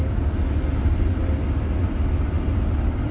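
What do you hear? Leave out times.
A car driving up a mountain road: a steady low rumble of engine and road noise.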